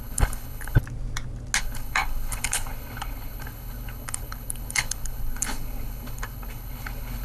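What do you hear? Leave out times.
Plastic casing of a laptop battery pack being worked open with hand tools: irregular clicks, snaps and scrapes of plastic.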